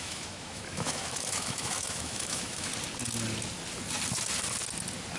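Blocks of dried noodles being dropped and pushed into a large pot of boiling water, with scattered splashes and clicks. A dove coos once, briefly, about two and a half seconds in.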